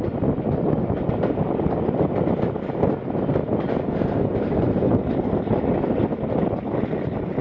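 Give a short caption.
Passenger coaches of a Pakistan Railways express train running at speed, heard from a coach window: a steady rush of wheels on rail and passing air.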